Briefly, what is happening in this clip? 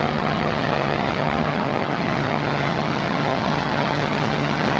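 Steady rushing of a river in full flood, the Black Fork River's fast floodwater running without a break.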